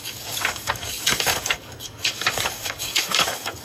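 Sheets of printed paper being leafed through by hand: a light rustle with about four crisp flicks as sheets are turned.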